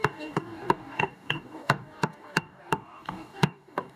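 Stone pestle pounding raw cleaned shrimp in a stone mortar, steady knocks about three a second, mashing the shrimp into paste for prawn crackers.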